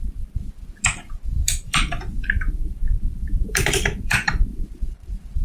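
A few faint, separate clicks of computer keyboard keys, about half a dozen spread over several seconds with gaps between them, some in close pairs.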